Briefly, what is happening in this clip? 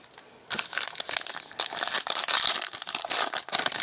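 Foil trading-card pack wrappers crinkling and tearing as packs are opened by hand, in several spells with brief pauses between them.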